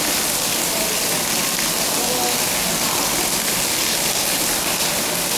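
Water-bell fountain running: a clear dome of water pouring steadily over a bronze flower into a shallow pool, making an even splashing hiss.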